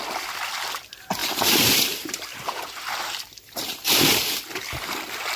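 Muddy water being scooped with a small bucket from a drained pond's plastic liner and flung out, with sloshing as the bucket dips and two louder splashes, about one and a half seconds in and again about four seconds in.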